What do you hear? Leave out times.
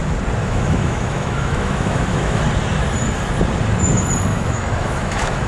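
Motorcycle riding along the road: steady engine and road noise.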